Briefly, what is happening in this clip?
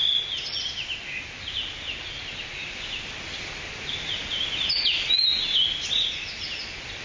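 Blue-and-white flycatcher singing: repeated short, sweeping warbled phrases.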